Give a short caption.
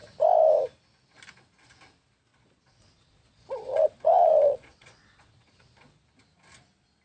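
Spotted dove (tekukur) cooing.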